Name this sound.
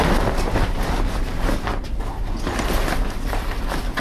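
clock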